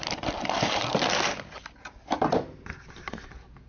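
Plastic LEGO parts bags crinkling and a cardboard box rustling as the box is emptied, dense for the first second and a half, then a few sharp knocks about two and a half seconds in as things are set down.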